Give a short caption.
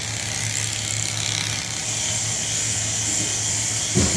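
Electric hair clippers buzzing steadily while cutting hair.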